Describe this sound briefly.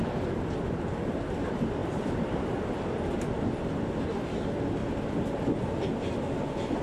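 Shonan Monorail suspended-monorail car running at speed, heard from inside the car. A steady rumble from its rubber-tyred running gear holds at an even level.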